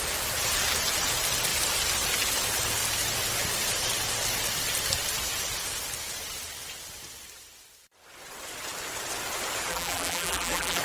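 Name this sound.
rain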